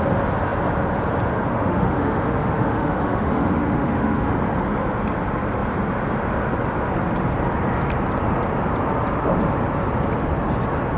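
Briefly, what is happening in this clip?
Steady outdoor background noise: an even low rumble with no distinct source standing out, and a few faint ticks.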